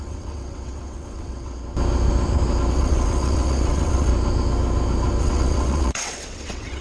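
An engine running with a steady low rumble, which steps louder about two seconds in, and a single sharp click about six seconds in.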